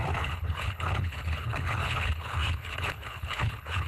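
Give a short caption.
Rough wind rumble on the microphone and irregular scraping and crackling, picked up by a camera on the nose of a foam RC glider that has come down among pine trees and logs.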